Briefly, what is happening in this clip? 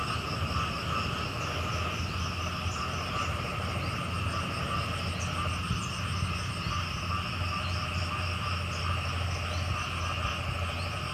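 A dense, continuous chorus of frogs calling in a flooded rice paddy.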